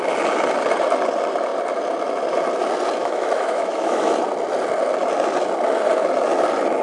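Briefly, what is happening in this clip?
Skateboard wheels rolling over asphalt: a loud, steady rolling rattle.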